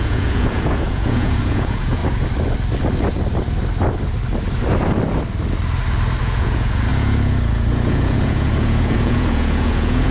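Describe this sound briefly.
BMW adventure motorcycle under way, its engine running under a heavy rush of wind over the microphone.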